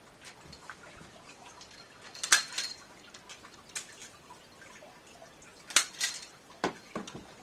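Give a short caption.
Sharp snaps of a long-handled pruner cutting branches in a Bartlett pear tree: about half a dozen scattered cuts.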